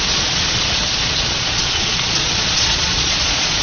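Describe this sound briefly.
Marinated chicken pieces deep-frying in hot oil in a steel kadai: a steady sizzle with small crackles.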